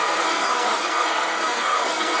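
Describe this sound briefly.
Electric hand planer running and cutting a maple cue-shaft blank, shaving it from square towards round in long strokes with a light cut.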